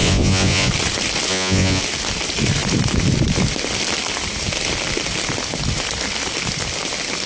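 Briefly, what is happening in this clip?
Steady rain falling.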